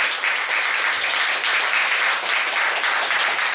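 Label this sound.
applause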